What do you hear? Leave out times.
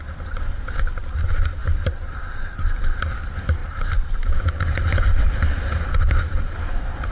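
Wide freeride skis (Ogso Spencer, 110 mm waist) sliding and scraping over wind-packed snow.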